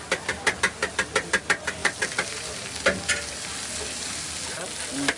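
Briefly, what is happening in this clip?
Metal ladle clanking and scraping against a wok during stir-frying, with food sizzling.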